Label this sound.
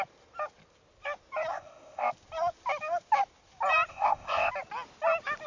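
beagle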